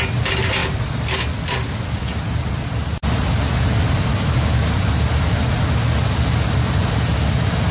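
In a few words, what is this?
ratchet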